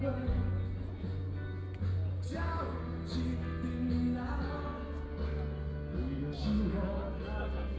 Ketagalan Boulevard, Zhongzheng District, Taipei City - cheering
Rock band, The scene of protests, People cheering, Nearby streets are packed with all the people participating in the protest, The number of people participating in protests over Half a million
Binaural recordings, Sony PCM D100 + Soundman OKM II